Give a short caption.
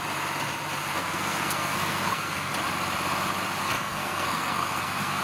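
John Deere 8410 tractor's six-cylinder diesel engine running steadily under load as it pulls a New Holland BB9080 big square baler baling corn stalks, with the baler's machinery working alongside.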